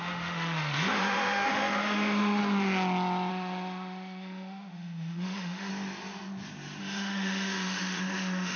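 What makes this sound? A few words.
rally car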